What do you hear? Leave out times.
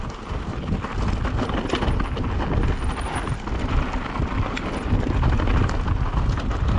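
Mountain bike riding fast down a loose rocky trail: tyres rolling and crunching over rock and gravel, with many sharp rattles and knocks from the bike and a steady low rumble.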